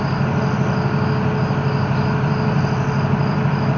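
A cricket chirping steadily, short high chirps about three a second, over a steady low hum.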